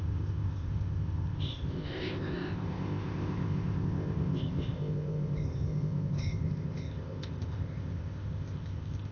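Steady low rumble, with light clicks of spoons against bowls.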